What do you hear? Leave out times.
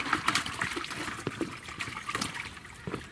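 A fish splashing and thrashing in shallow water at the bank as it goes into the water.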